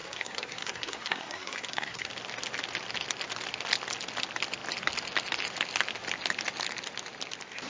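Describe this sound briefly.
American bison walking on an asphalt road, their hooves making a dense, irregular run of clicks and taps.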